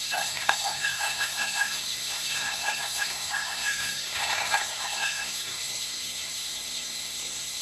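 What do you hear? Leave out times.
Wooden utensil scraping and clicking around an oiled cast-iron skillet over a steady hiss.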